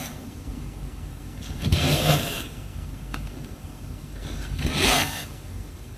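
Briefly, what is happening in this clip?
Cotton embroidery thread drawn through 14-count cross stitch fabric.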